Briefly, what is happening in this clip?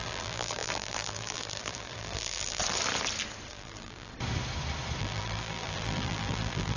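A car's engine running low while its tyre rolls over and crushes brittle objects.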